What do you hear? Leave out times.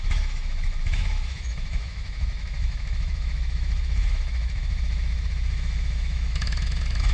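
Go-kart driven around an indoor track, heard from the driver's seat: a loud, steady deep rumble of the kart's motor and chassis against the microphone.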